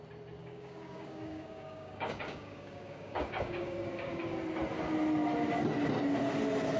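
Kintetsu Ikoma Line electric commuter train pulling into the station and slowing, getting louder as it comes in. The motor whine falls in pitch, and the wheels clack over rail joints several times, loudest near the end.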